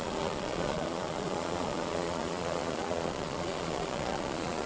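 Steady, even background noise like a machine or fan running, with no distinct events.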